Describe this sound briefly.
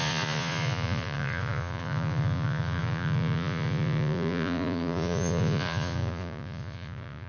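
Dodge Dakota pickup's engine revving up and falling off again and again as it is driven hard around tight cone turns, with short tyre squeals and scrubbing in the corners.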